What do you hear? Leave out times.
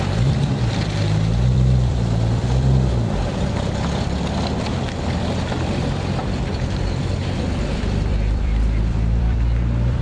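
Engine of an old SUV running on wood gas made by a trailer-mounted wood-chip gasifier, as the vehicle pulls away and drives past.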